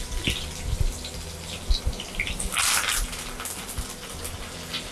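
Hot oil sizzling and crackling in a small steel pan for a sambar tadka, with shallots frying and scattered pops. About three seconds in the sizzle flares up loudly and briefly as curry leaves, dried red chillies and okra hit the oil.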